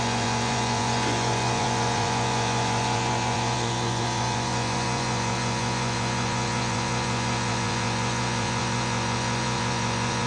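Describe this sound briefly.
VEVOR oil-free air compressor running steadily, its motor-driven pump refilling the tank and building the pressure back up after the tank was drawn down to about 50 psi.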